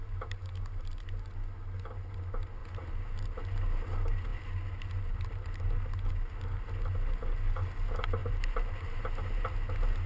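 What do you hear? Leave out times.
BMW 335d driving hard on packed snow, heard from a camera mounted low on the car's flank: a steady low rumble of wind buffeting the microphone, with tyres and thrown snow hissing and pattering against the body, swelling in surges.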